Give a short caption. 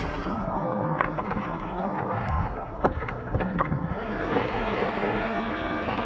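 Seawater splashing and sloshing around a surfboard as it is paddled, with scattered sharp drips and splashes.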